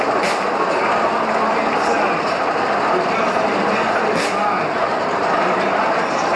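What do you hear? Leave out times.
Hurricane steel roller coaster trains running over the track, a steady clattering rumble with a few sharp clicks, over a crowd's voices.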